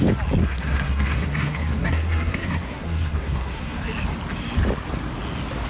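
Mallard ducks quacking now and then over a steady low rumble.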